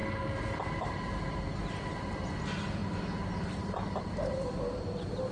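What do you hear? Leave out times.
A hen clucking low and repeatedly to her chicks.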